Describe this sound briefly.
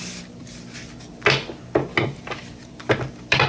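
Tarot cards being swept up off a wooden desktop and knocked together into a deck: a dozen or so short taps and slaps at uneven intervals.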